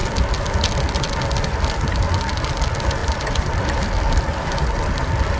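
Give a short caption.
Bicycle riding along an asphalt path, heard from a handlebar-mounted camera: a steady low rumble of tyres and wind, with scattered short rattles and clicks from the bike over the cracked pavement and a faint steady whine underneath.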